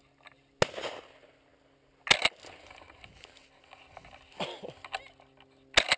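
A shotgun shot about a second in, loud and sharp with a short ringing decay, followed by three more sharp cracks over the next five seconds, two of them doubled.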